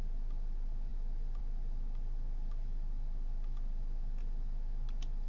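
Steady, loud low electrical hum with a buzz of evenly spaced overtones, unchanging throughout, with a few faint scattered clicks over it.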